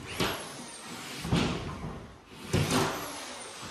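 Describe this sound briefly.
Drywall being hung: a series of sharp knocks and thumps, about five in all, with a faint high whine falling in pitch after some of them.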